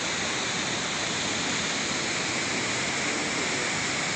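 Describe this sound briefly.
Mountain stream in flood rushing: a loud, steady, unbroken noise of fast muddy floodwater.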